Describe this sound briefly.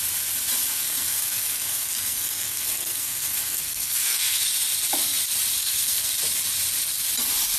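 Yogurt-marinated boneless chicken sizzling in hot oil on an iron tawa. The sizzle starts suddenly and flares up several times as more pieces are laid on, with a few light clicks of steel tongs against the pan.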